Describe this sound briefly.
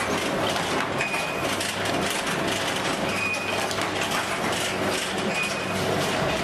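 Automatic dona pattal (paper plate and bowl) making machine running: a steady, loud mechanical clatter.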